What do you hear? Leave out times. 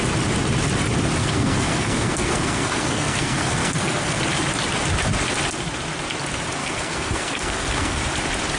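Heavy rain pouring down steadily in a thunderstorm's core.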